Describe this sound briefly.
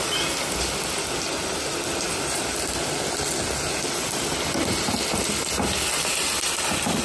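Batter-coated raw banana slices deep-frying in hot oil.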